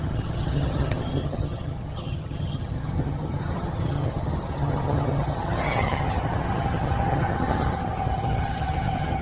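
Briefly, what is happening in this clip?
Riding a Royal Enfield Hunter 350 motorcycle through traffic: a steady low rumble of engine and wind on the microphone.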